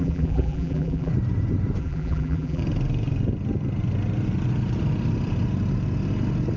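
A road vehicle's engine running steadily while under way, a continuous low hum mixed with road noise.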